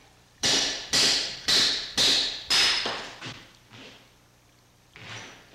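Hand hammer striking a steel chisel into a block of white stone: five sharp, ringing blows about half a second apart, then a few fainter taps.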